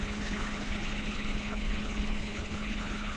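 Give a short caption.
Steady rush of wind and water on a head-mounted GoPro riding a towed inflatable tube across the wake, with a steady hum from the towing motorboat's engine underneath.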